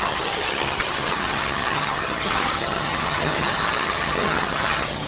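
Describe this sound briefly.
Tap water running from a spray faucet onto chopped napa cabbage in a plastic tub, with wet splashing and scattered soft knocks as the cabbage is tossed and handled in a plastic colander.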